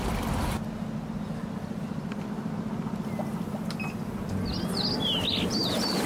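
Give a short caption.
Birds chirping over a steady low hum.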